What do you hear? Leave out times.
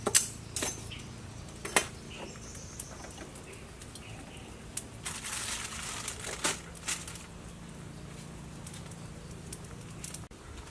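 Aluminium foil parcel crinkling, with scattered light clicks as it is handled and set on a charcoal stove's grill rack.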